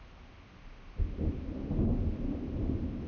It is night and a storm is approaching the shore, several distant thunders.
distant, Talamanca, coast, thunders, night, wind